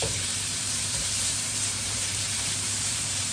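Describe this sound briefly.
Sliced pork belly sizzling in a hot wok, stirred with a metal spatula that scrapes and clicks against the pan now and then.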